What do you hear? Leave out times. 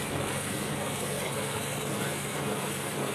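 Organic waste shredder running steadily, its engine-like note drifting slightly up and down in pitch.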